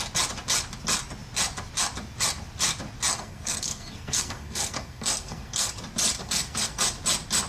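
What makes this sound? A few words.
ratchet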